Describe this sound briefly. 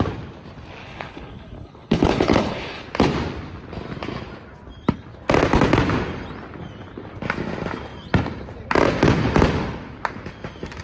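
Consumer fireworks going off.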